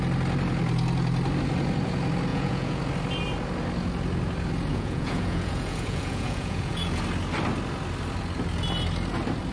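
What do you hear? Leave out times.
Diesel engine of a JCB backhoe loader running under load.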